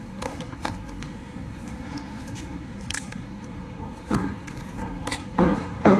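Hands handling plastic-wrapped items and setting them into a cardboard box: scattered light clicks and crinkles, then three dull knocks against the box near the end, over a faint steady hum.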